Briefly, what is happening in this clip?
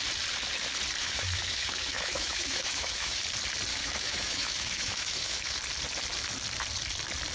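Fish frying in hot oil.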